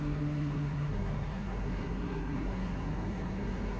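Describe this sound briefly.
Press-type garbage truck packer running its compaction cycle.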